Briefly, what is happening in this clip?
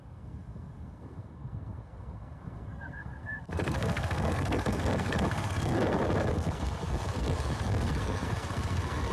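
Motorcycle engine running while riding on an open road, heavily covered by wind buffeting on the microphone.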